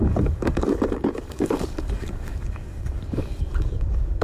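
Fishing tackle being handled while a hard lure is changed: a quick run of small clicks and knocks that thins out after about two seconds, with one more knock near the end.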